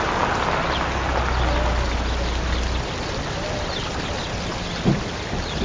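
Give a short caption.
Steady splash and hiss of running water, like a garden fountain, with faint bird chirps.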